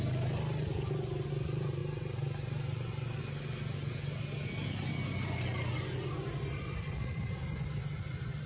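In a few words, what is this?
vehicle engine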